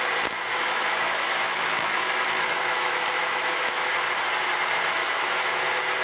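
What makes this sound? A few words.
milling machine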